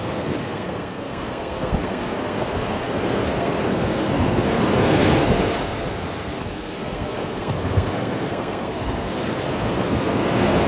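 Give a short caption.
Small Adriatic Sea waves breaking and washing up a sandy beach.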